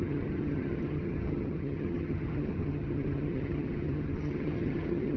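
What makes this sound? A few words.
wind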